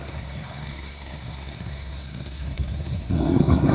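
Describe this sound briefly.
Husqvarna 346XP two-stroke chainsaw.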